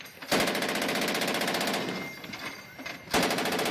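A mounted .50-calibre heavy machine gun firing two long bursts of rapid fire, the first starting about half a second in and lasting about a second and a half, the second starting near the end; the fire fades out in a trailing echo between them.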